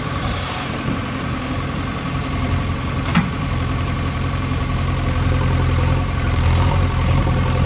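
A steady, low, engine-like idling hum runs throughout. A single sharp click comes about three seconds in.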